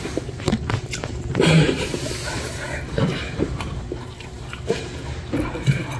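A person chewing a mouthful of vegetable noodles close to the microphone, with soft wet mouth sounds and scattered small clicks, and one louder sound about one and a half seconds in.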